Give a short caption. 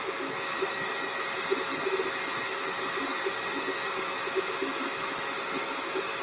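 Hair dryer blowing steadily, a rush of air with a thin high whine running through it.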